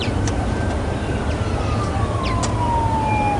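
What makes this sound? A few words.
siren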